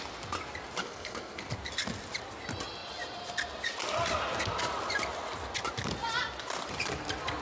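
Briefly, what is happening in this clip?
Badminton rackets striking a shuttlecock in a long rally: sharp cracks at irregular intervals, with arena crowd noise rising and falling behind them.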